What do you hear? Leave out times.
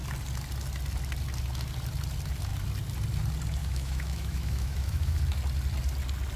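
Fountain water jets splashing and pouring into a stone basin, with a steady low rumble underneath.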